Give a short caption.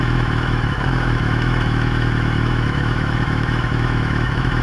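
Yamaha YZF-R1's inline-four engine idling steadily, with no revving.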